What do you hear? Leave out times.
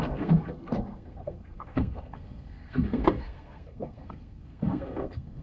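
Water slapping and splashing irregularly against the hull of a small drifting boat.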